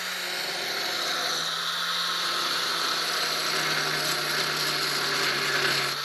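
Angle grinder cutting a notch into a steel angle bar, a steady grinding whine with showers of sparks; the motor note sags slightly midway as the disc bites in.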